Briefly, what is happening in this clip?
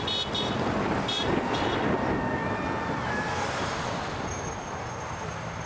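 Cars passing on a busy road with short car-horn toots.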